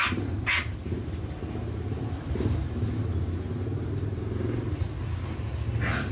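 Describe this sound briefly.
Steady low rumble, with a few short sharp clicks.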